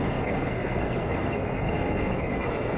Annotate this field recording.
Is this a Merzbow concert ? No no, missed ! This is an old rusty conveyor.